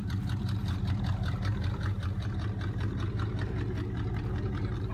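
Dodge pickup truck's engine idling steadily, heard close to its exhaust.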